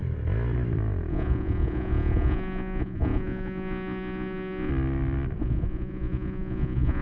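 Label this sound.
ATV engine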